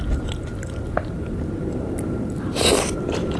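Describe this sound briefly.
Close-miked chewing of a curry-soaked piece of luchi (puffed fried bread), with wet mouth sounds and small clicks.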